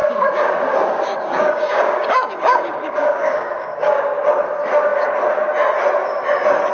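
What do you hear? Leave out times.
Several excited dogs crowding close, yipping and whining continuously, with short yelps over the whine.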